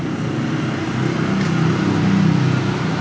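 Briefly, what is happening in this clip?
A valve being lapped by hand into its seat in a small air-cooled engine cylinder head: gritty metal-on-metal rubbing.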